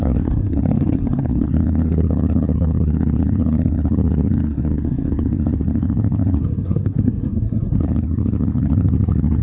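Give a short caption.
Triumph Scrambler 1200 XC's 1200 cc parallel-twin engine and exhaust under way in town traffic.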